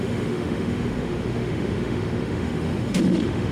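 Steady low mechanical hum with a droning pitch, with a brief rustling noise just past two and a half seconds in.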